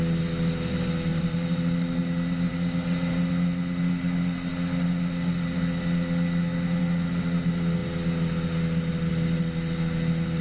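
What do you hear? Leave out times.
The engine and pusher propeller of a Polaris flying boat microlight running steadily in cruise flight. It is a constant drone that wavers slightly in pitch, with wind rushing over the microphone.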